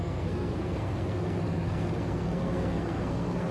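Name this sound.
train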